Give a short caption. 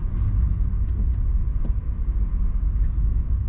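Steady low rumble of engine and tyre noise inside a Suzuki car's cabin while it is driven along a hill road.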